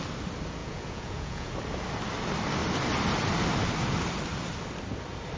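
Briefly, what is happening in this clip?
Ocean surf washing onto a beach: a steady rush of water that swells with each breaking wave and falls back.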